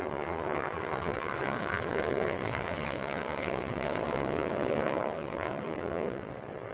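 Jet engine noise from a BAE Hawk display jet in flight, a steady loud rushing noise that eases off in the last couple of seconds as the jet draws away.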